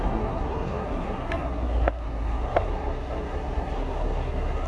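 Wind buffeting the microphone of a bicycle-mounted camera over steady road noise while riding in a bunch of road cyclists, with a few short clicks around two and three seconds in.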